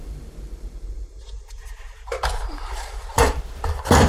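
Small screwdriver working stiff screws out of a metal drive carrier: faint scraping of the bit in the screw heads, then one sharp click about three and a half seconds in.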